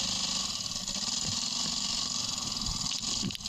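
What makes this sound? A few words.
motorcycle engine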